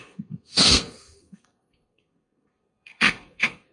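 Short non-speech vocal sounds from a man at a close microphone: a sharp breathy burst about a second in, then two brief ones near the end.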